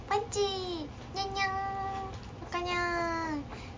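A young woman's voice making three drawn-out, sung cat-like calls, each just under a second, the pitch stepping down from one call to the next.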